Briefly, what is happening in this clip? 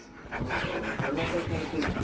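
Pug panting hard.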